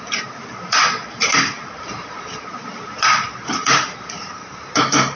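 Metal ladle clinking against the side of an aluminium pot while stirring a thick cooking mango-and-jaggery mixture: sharp knocks, mostly in pairs, every second or two, with quiet between.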